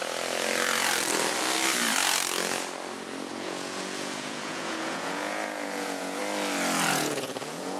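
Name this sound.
race vehicle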